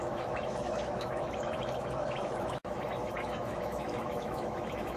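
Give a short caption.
Water in a dog's bubble spa bath churning and bubbling steadily, with many small pops and splashes over a steady hum.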